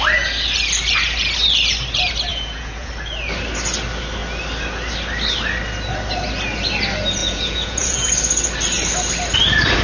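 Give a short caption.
Several birds chirping and singing in short calls over a faint steady background.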